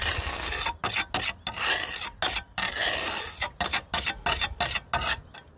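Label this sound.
trowel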